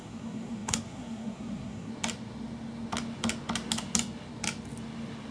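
Buttons of a Casio scientific calculator being pressed one at a time: about a dozen light, irregularly spaced clicks as a sum is keyed in and worked out.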